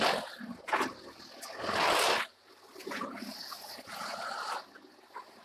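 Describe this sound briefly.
Handling noise from a heavy steel column hung on forklift chains: a few short, irregular scrapes and clanks as it is pushed by hand into place over the boring mill's table.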